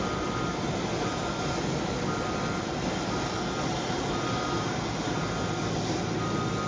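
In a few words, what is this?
forklift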